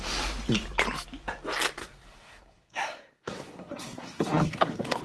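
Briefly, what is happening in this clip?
Refrigerator-raiding sounds: short clicks and clinks of glass jars and bottles being handled at an open fridge.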